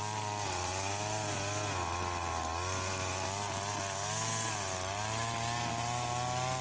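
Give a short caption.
Petrol brushcutter engine idling steadily.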